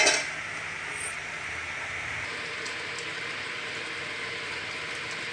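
Steady hiss of a lidded steel pot of chicken stew simmering on a gas stove, covered to cook a few minutes more.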